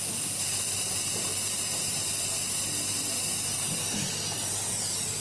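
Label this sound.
hiss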